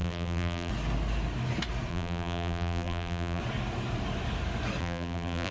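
Lowrider car's engine running at low speed with a steady low rumble while the car three-wheels on its hydraulic suspension, with a single sharp click about one and a half seconds in.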